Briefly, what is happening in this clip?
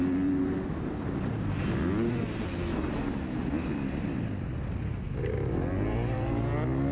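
2021 KTM 250 SX-F's single-cylinder four-stroke engine heard from onboard, revving up and dropping back over and over as the rider accelerates, shifts and backs off through the corners.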